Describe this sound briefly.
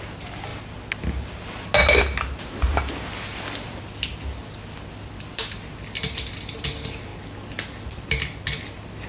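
Kitchen handling sounds during cooking prep: scattered light clicks and knocks of dishes and utensils.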